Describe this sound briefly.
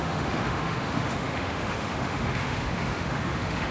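Steady rain ambience on a wet street: an even hiss with scattered light drop ticks and a low rumble underneath.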